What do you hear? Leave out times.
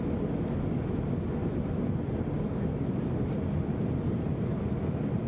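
Airbus A319 cabin noise on final approach: the engines and the air rushing past the airframe make a steady, unbroken low noise, heard from a window seat over the wing.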